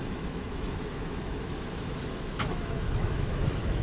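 R179 subway car running on the rails, heard from inside the car: a steady low rumble with a brief sharp high sound about two and a half seconds in, the rumble growing louder from about three seconds in.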